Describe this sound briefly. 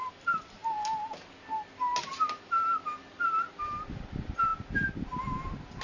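A whistled tune of short notes moving up and down, with a few sharp clicks.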